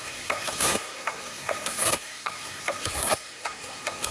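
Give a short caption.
Automatic PE zipper slider bag making machine running in its cycle.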